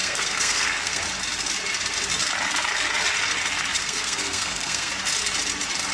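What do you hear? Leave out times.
Tube ice tumbling out of a tube ice machine's outlet chute and clattering into a plastic tub during the harvest, in several louder surges, over the steady hum of the running machine.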